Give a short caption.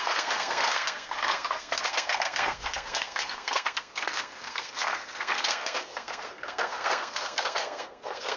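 A pigeon cooing faintly.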